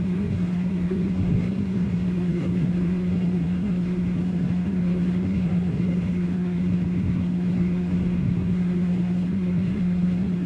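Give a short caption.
Steady cabin drone inside a Boeing 737-800 in flight: the even hum of its CFM56 jet engines and rushing airflow, with a strong steady low tone running through it.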